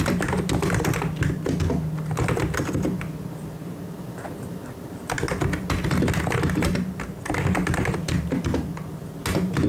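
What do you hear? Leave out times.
Two-handed typing on a mechanical keyboard.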